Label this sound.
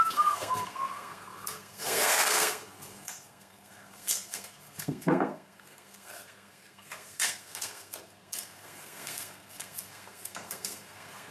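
masking tape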